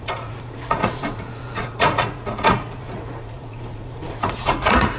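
Pliers clicking and scraping on the steel seat frame and track as a length of fence wire is bent and hooked into the seat-track release linkage to stand in for the broken track wire. A few separate sharp metal clicks, with a busier cluster near the end.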